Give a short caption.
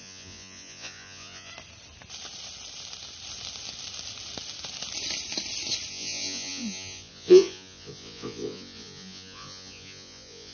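Pieces of fish frying in hot oil in a wok, sizzling steadily, louder in a few stretches as they are stirred and turned with a metal spatula. One sharp knock late on stands out above the sizzle.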